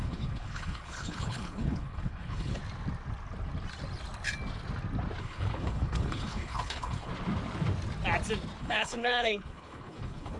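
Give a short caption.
Wind buffeting the microphone over water moving against a small boat's hull, with a few faint clicks.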